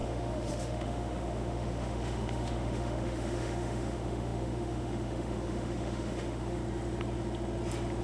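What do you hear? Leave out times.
Keurig Mini Plus single-cup coffee maker running steadily as it heats the water for a brew, a low, even hum with a couple of faint clicks.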